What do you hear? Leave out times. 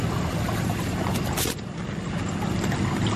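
Steady low outdoor background rumble.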